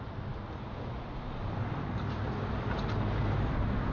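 Low steady rumble of a car and the surrounding street traffic, heard from inside the car, with a few faint clicks.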